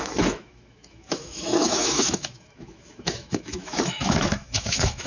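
A cardboard shipping box being handled and opened: irregular scraping and rustling of cardboard and packaging, with sharp clicks and knocks.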